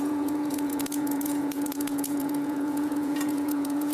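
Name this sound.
forge blower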